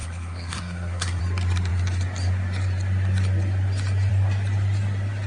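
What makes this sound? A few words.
phone mount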